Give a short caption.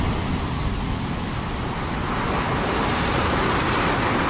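Ocean surf.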